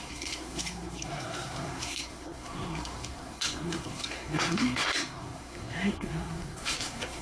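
Small objects and packaging being handled: short clicks and rustles of jewelry findings and their wrappings, the sharpest about three and a half to four and a half seconds in, with a faint low voice murmuring underneath.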